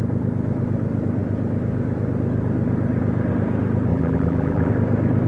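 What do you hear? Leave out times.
Diesel locomotives of an approaching BNSF intermodal freight train, their engines giving a steady low rumble that grows louder as the train draws near.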